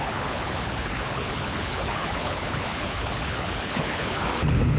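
Small ocean waves breaking and washing up the sand: a steady rushing surf noise. Near the end it gives way abruptly to a louder low rumble.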